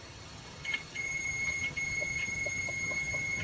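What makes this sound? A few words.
multimeter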